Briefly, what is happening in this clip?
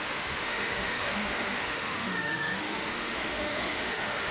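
A Shark vacuum cleaner running steadily as it is pushed over carpet.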